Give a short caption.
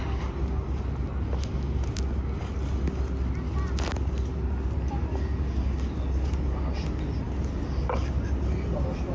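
Outdoor city ambience: a steady low hum of distant traffic with faint voices of people around. A few sharp clicks stand out.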